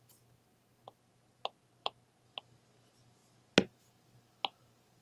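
Scattered faint clicks, about six of them, the strongest about three and a half seconds in: a stylus tapping on a pen tablet as an equation is handwritten. Near silence between the clicks.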